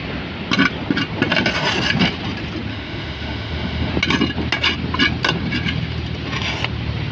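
A metal ladle clinking and scraping against metal cooking pots, in short irregular knocks that come in clusters, over a faint steady low hum.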